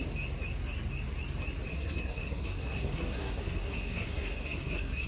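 Insect chirping in an even rhythm, about three chirps a second, over a steady low rumble.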